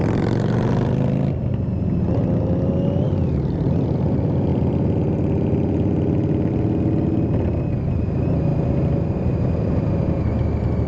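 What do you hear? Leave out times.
Triumph Daytona 675's inline three-cylinder engine running on the move.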